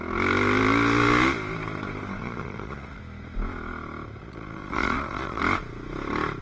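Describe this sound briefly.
Racing ATV's engine revving up and down as the quad is ridden hard over a rough dirt trail.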